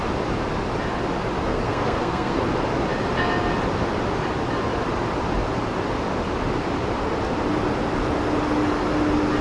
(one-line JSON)
{"title": "Ucluelet, BC, Canada - We would have ...", "date": "2013-12-15 10:29:00", "description": "We would have seen three before the coasts...", "latitude": "48.92", "longitude": "-125.53", "altitude": "6", "timezone": "America/Vancouver"}